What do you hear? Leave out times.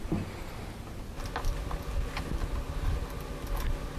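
Light clicks and rustles of a plastic pulley and coated wire cable being handled as the cable is threaded around the pulley.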